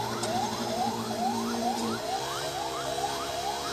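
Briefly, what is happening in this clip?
Handheld petrol-engine rail tamping machine running hard as it packs ballast under a sleeper, its engine speed dipping and recovering several times with a fast rattling beat.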